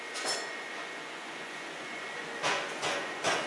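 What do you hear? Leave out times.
Footsteps on a hard warehouse floor.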